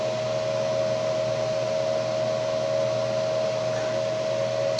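Cooling fan of a running glass-tube linear amplifier, a steady whoosh with a constant mid-pitched whine; one small click near the end.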